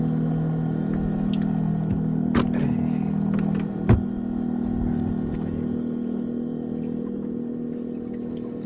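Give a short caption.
Small boat's outboard motor running steadily at low speed.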